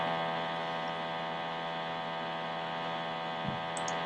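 Steady electrical mains hum, a low buzz made of many evenly spaced tones, with a faint click near the end.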